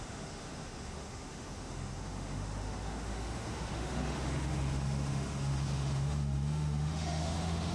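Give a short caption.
Street traffic running past.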